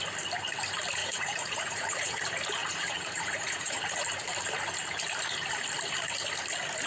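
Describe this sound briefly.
Water in a planted aquarium trickling and splashing steadily, a continuous dense patter with no pauses.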